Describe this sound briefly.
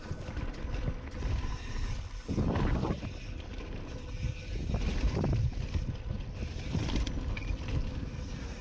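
Wind rushing over the camera microphone and tyres rolling on a dirt trail as a Santa Cruz Hightower mountain bike descends at speed, with sharp knocks and rattles from the bike over bumps.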